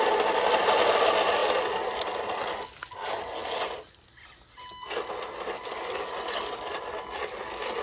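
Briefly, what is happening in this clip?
Radio-controlled Toyota pickup rock crawler's electric motor and gears whirring as it crawls over rocks, the whir stopping and starting again several times.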